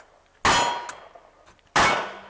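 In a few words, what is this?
revolver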